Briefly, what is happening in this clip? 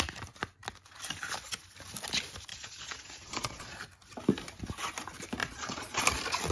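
Paper and cardboard packaging rustling and scraping as a coiled braided power cable is pulled out of its sleeve, with scattered taps and knocks.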